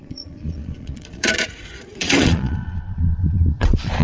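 A single shot from a CZ Teal 28-gauge over-and-under shotgun, a sharp crack near the end with its report ringing out after it. Two shorter, duller noises come a couple of seconds before it.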